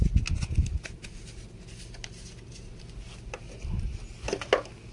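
Handling noises of a flintlock pistol being primed with fine powder: a low rustle at first, then light scraping and small clicks, with a sharper double click about four and a half seconds in.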